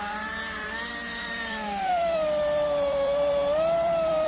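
Power drill running with a steady motor whine that drops in pitch about two seconds in as it bears down, drilling into the machine's lock.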